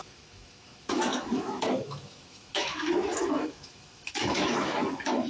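A long metal skimmer stirring rice in a large steel pot of boiling water: three sloshing strokes of about a second each, with a few clinks of metal against the pot.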